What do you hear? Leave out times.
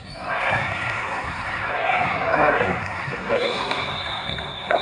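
Basketball bouncing on a hardwood court in a gym, with the voices of players and spectators talking and calling throughout.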